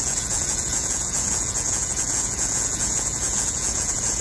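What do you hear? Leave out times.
Serpentine drive belt squealing steadily and high-pitched over an idling engine. The belt is slipping on its pulleys, which the owner puts down to the rubber having hardened.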